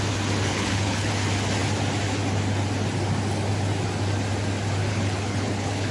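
Steady low hum and even hiss of ventilation in a large indoor mall atrium, with no distinct events.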